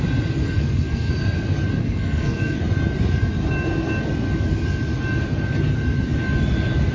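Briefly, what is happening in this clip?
Double-stack intermodal container train rolling past at close range: a loud, steady rumble of wheels and well cars on the rails. A steady high-pitched ringing tone runs over it.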